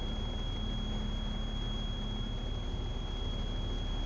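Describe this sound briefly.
Tecnam P2002JF's Rotax 912 four-cylinder engine running on in the climb after takeoff while giving only partial power, heard inside the cabin.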